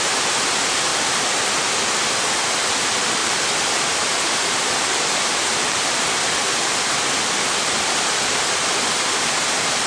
撒固兒瀑布, Xiulin Township - waterfall
waterfall
Zoom H2n MS+XY +Sptial Audio
Hualien City, Hualien County, Taiwan, December 2016